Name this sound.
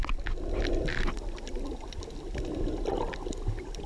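water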